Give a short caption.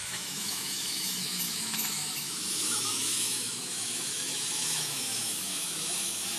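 Electric angle grinder running with an abrasive disc pressed against a steel tractor wheel rim, grinding off old paint and rust as a steady hissing grind.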